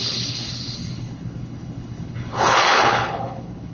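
A man's deliberate yoga breathing: a soft airy breath in the first second, then a single loud, forceful breath out about three seconds in, paced with the knee drawing toward the chin.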